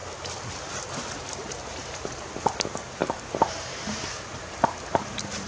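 Open wood fire crackling under the grilling fish: irregular sharp pops and clicks over a steady hiss, coming more often in the second half.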